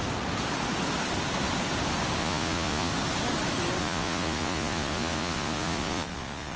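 Waterfall and whitewater rapids rushing over rock: a loud, steady, even rush of noise that suddenly drops to a lower level about six seconds in.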